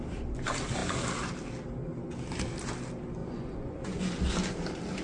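Soft rustling and handling noises, a few brief bursts, as household items are picked up and moved around among paper and plastic on a table.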